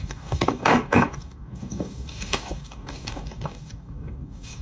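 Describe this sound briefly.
Stiff cardstock player boards and paper booklets being handled and set down on a wooden tabletop: papery rustling with several sharp taps.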